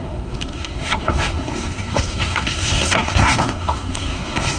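Pages of a hardcover cookbook being handled and turned: faint paper rustles and small ticks, the loudest about three seconds in.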